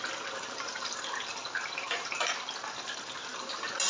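Jackfruit and potato curry gravy simmering in a kadai on medium flame, bubbling with small soft pops. A single sharp clink about four seconds in.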